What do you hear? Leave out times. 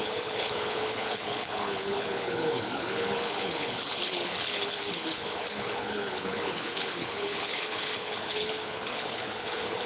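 Upright bagless vacuum cleaner running steadily on a shag rug, with a high whine over its hum.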